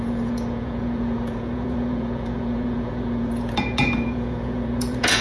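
A metal measuring spoon clinking against a glass measuring cup while lemon juice is measured and stirred in: a small click at the start, a clink about three and a half seconds in and a louder one about five seconds in. Underneath is the steady low hum of a microwave oven running.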